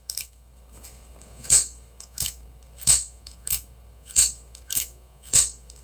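Kunwu Chad folding knife flicked open and shut again and again by its thumb pieces, the blade snapping over with sharp metallic clicks. The clicks come about every two-thirds of a second, alternating single and double, eight in all.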